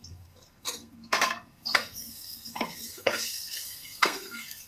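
Steel spoon knocking and scraping against the inside of an aluminium pressure cooker while stirring chopped tomatoes into frying spices, a handful of sharp clinks at irregular intervals.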